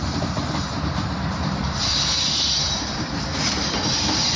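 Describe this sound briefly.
A train rolls slowly past at close range with a steady low rumble. Its wheels squeal high-pitched again and again, and they click over the rail joints.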